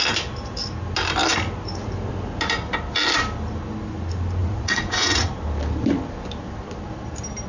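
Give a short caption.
Small steel screws and loose hardware clinking and jingling as they are handled, in about six short clusters of metal-on-metal clinks.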